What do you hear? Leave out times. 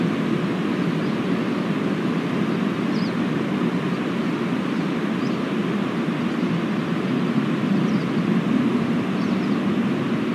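Steady wind rushing through a conifer forest, an even noise with no lulls. A few faint high chirps sound now and then.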